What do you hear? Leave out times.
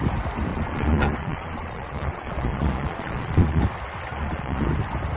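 Water rushing through a breach in a beaver dam in a small canal, with wind buffeting the microphone in irregular gusts.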